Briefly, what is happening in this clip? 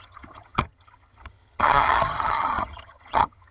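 Radio-controlled racing boat under way: an Aquacraft 2030 brushless motor driving a brass racing prop in a rebuilt Miss Geico 29 hull, with water rushing past, heard through a camera mounted on the hull.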